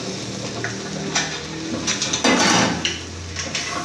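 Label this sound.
spatula stirring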